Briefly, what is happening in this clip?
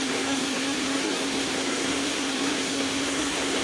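Handheld hair dryer running steadily, blowing on freshly painted stone to dry the paint: a rush of air with a steady hum under it.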